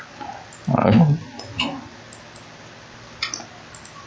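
A few sparse, light clicks from working a computer's mouse or keys, around one spoken "okay".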